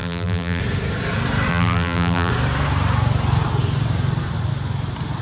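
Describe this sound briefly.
Steady outdoor background noise: a low rumble with a constant high-pitched whine above it.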